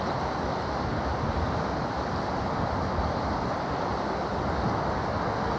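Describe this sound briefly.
Steady low rumble and hiss of a large cargo ship passing, with water wash and wind on the microphone.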